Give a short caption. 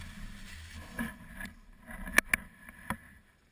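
Skis sliding and carving on packed snow, a steady scraping hiss.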